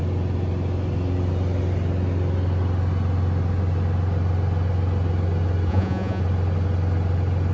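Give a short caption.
Cessna 177RG Cardinal's four-cylinder Lycoming engine and propeller droning loud and steady, heard from inside the cabin during the climb just after takeoff.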